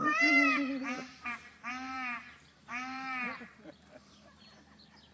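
Male Indian peafowl calling loudly: one long call, a short note, then two more calls, the first the loudest.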